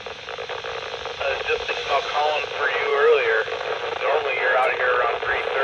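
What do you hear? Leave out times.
Another station's voice coming through the speaker of a TYT TH-8600 VHF/UHF mobile radio.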